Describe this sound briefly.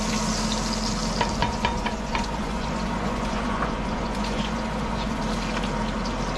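Food frying in a hot pan.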